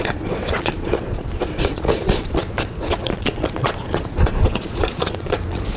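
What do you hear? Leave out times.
Close-miked biting and chewing of soboro bread, a soft milk loaf with a crisp streusel topping: steady chewing with many small crackles and crunches from the topping.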